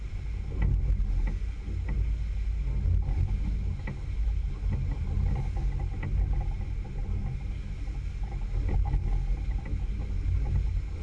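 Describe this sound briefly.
Single outboard motor running steadily, with water rushing along the hull and wind buffeting the microphone in a constant low roar.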